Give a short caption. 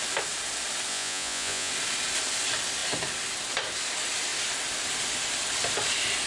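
Ground-beef burger patties sizzling on a hot griddle and being flipped with a metal spatula, with sharp scrapes and taps of the spatula on the griddle now and then.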